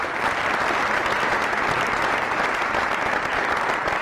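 Audience applauding: many people clapping steadily at the end of a talk.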